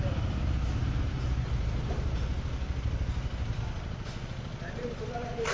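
Bajaj Pulsar N160's single-cylinder engine running at low revs as the motorcycle rolls along slowly, a steady low thrum.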